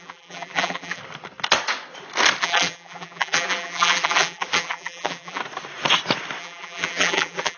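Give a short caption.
Handling noise from the recording device as it is grabbed and moved: rustling bursts mixed with sharp clicks and knocks at irregular intervals.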